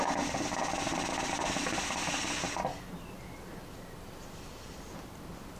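Shisha (hookah) water bubbling rapidly as smoke is drawn through the hose. It lasts about three seconds, then stops.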